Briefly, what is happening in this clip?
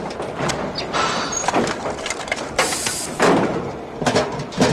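Refuse truck's rear bin-lift being worked by hand: repeated metal clanks and knocks, with several short bursts of hiss.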